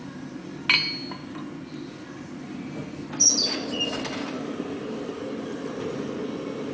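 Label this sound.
hammer and anvil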